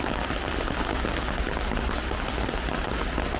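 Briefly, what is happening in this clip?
Heavy rain falling in a forest.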